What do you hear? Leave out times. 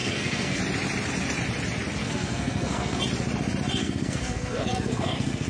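Street sound of a group walking.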